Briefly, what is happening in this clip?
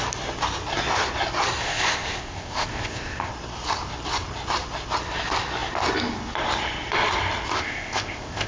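Chef's knife mincing garlic on a wooden cutting board.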